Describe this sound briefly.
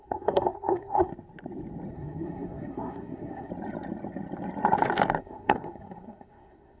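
Scuba diver breathing underwater through a regulator: hissing inhales through the demand valve alternating with the rumbling gurgle of exhaled bubbles, several breath cycles in turn.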